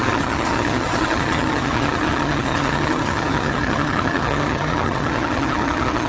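Boat engine running steadily, with a continuous hum over water and wind noise.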